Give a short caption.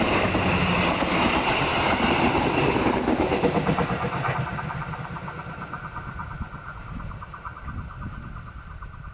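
Diesel-hauled passenger train approaching at speed and growing steadily louder.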